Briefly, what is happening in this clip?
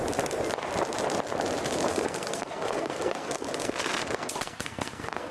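Riakeo Peking Opera 1, a 51-shot 30 mm compound firework cake, firing a continuous rapid barrage of shots and aerial bursts.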